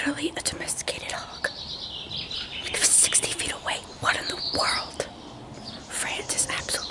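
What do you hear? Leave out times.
Birds chirping and calling, with short rising and falling chirps, under a woman's quiet, breathy speech. The sound begins after a brief silence.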